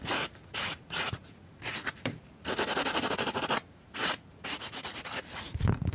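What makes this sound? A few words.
sandpaper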